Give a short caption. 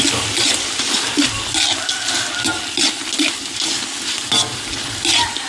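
Metal ladle scraping and knocking against a large metal wok while stir-frying meat, with a steady sizzle of frying underneath.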